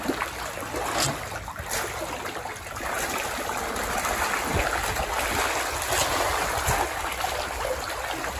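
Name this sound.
fish splashing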